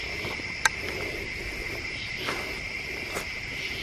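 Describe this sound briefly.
Night chorus of crickets and other insects singing steadily in two high, unbroken pitches.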